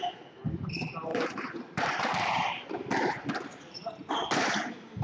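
Squash rally: the ball cracking off rackets and the court walls about once a second, with short high squeaks of shoes on the wooden court floor.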